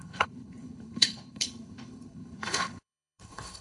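Handling of a hand mixer and mixing bowl: a handful of light clicks and knocks over a faint steady hum, cut off abruptly about three seconds in.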